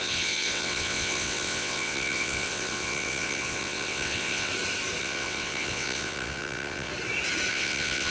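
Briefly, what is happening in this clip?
Diesel locomotive running slowly into a station, its rumble growing louder as it nears.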